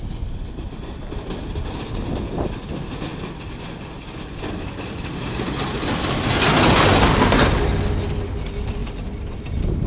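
An oncoming snowplow truck passes close by. Its engine and rush of air and snow swell to a peak about six and a half seconds in, then fade. Underneath runs the car's own steady road and wind noise.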